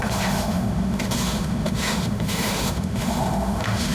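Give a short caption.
Small spatula stirring and scraping thick two-part epoxy paste on a paper plate.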